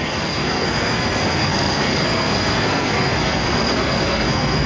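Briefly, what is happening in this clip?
Steady outdoor background noise: an even hiss that swells slowly, with a thin, constant high-pitched whine running through it.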